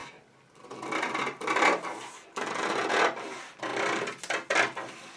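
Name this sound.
scissors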